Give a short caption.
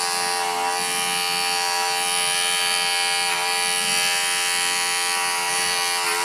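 Cordless electric clippers running with a steady buzz as they cut through angora rabbit wool.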